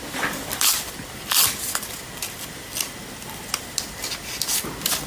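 Small alcohol-wipe sachet torn open by hand: two short, sharp rips, the second the loudest, followed by faint crinkles and clicks of the wrapper.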